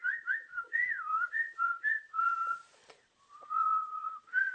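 A person whistling a tune. It opens with a quick run of short, sliding notes, then moves to a few longer held notes.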